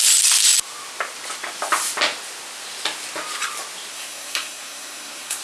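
Pasta frying in a pan, sizzling, cuts off under half a second in. Then a quiet stretch with scattered faint clicks and taps.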